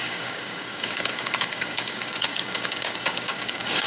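Computer keyboard typing, faint: a quick irregular run of keystrokes starting about a second in, ending with one louder keystroke near the end, the Enter key that runs the typed command.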